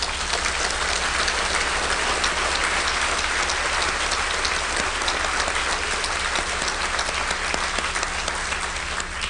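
Large seated audience applauding, a dense clatter of many hands that starts suddenly and thins out near the end.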